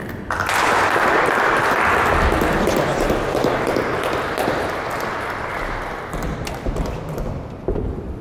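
Small audience applauding, starting suddenly about half a second in, with a few single sharp claps standing out, then thinning and fading away over several seconds.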